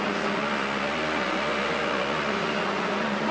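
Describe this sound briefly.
Hand tools knocking and clinking, metal on metal, against the front steering knuckle and hub of a 2001 Dodge Dakota as it is taken apart. A few sharp knocks come at intervals over a steady low machine hum.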